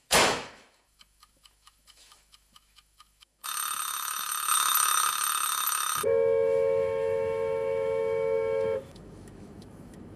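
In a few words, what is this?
kitchen timer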